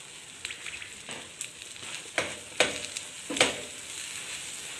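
Egg and oil sizzling steadily in a frying pan under a paratha, with three sharp taps of a wooden spatula on the pan a little past the middle.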